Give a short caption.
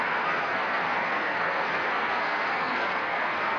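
Large audience applauding.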